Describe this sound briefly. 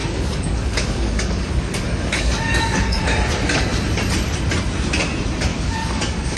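Freight train rolling past: a steady low rumble with rapid, irregular clicking of wheels over the rail joints.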